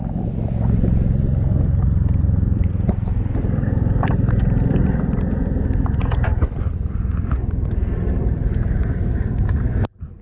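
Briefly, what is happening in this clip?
Steady low rumble of wind and water noise on an outdoor camera microphone on a small boat, with scattered light clicks and knocks.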